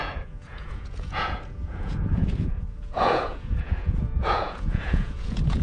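A climber breathing hard from exertion: loud, noisy breaths every second or two, over a low rumble of wind on the microphone.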